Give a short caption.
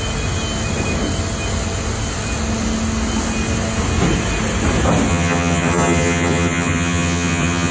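Ferry under way: its engines running with a steady low hum over the rush of the churning propeller wash behind the stern.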